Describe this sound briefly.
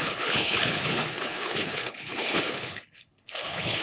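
Dry split chickpeas (chana dal) pouring into a glass bowl of lentils, a dense patter of hard grains.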